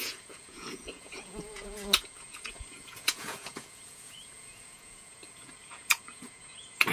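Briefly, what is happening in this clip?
A man eating instant noodles with chopsticks from a metal bowl: repeated slurps of noodles and soup and chewing, with sharp clicks scattered through.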